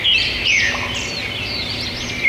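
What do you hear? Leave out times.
Red-whiskered bulbul singing.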